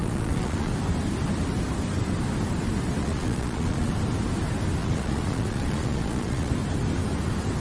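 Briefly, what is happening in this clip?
Steady rushing of flowing water over rocks in mountain streams and rapids.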